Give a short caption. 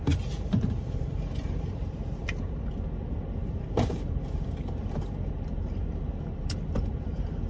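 Steady low rumble inside a parked car's cabin, with the engine and air conditioning running. A few sharp clicks stand out.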